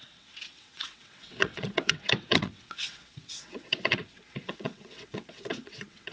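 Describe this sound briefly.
Ratchet wrench clicking in short, quick runs as 10 mm bolts are backed out, with several separate runs of clicks.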